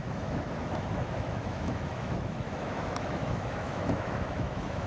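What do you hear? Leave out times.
Strong storm wind blowing across the camera microphone: a steady rushing noise with rough low buffeting.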